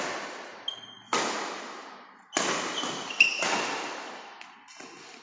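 Badminton rackets striking the shuttlecock during a rally: a string of sharp smacks about a second apart, each with a long echo in the large hall. Short sneaker squeaks on the court floor fall between the hits.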